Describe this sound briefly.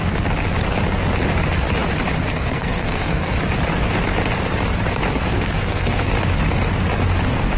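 Steady rain, an even hiss made up of many small drop ticks.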